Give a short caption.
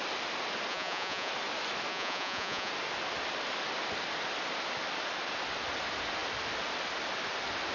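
Oulanka River rapids rushing steadily below the canyon. The rush swells slightly.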